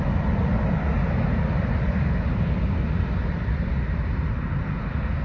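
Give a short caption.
Boeing 747 freighter's four jet engines spooling up to takeoff power.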